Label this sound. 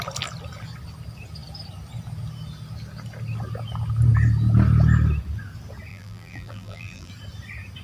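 water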